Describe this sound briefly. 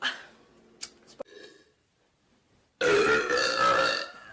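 A woman belching repeatedly: a series of loud burps.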